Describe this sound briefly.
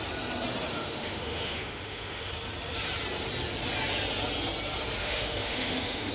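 Steady rubbing and scraping as a small metal part is worked by hand.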